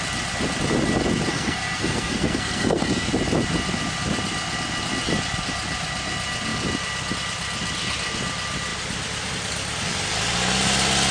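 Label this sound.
train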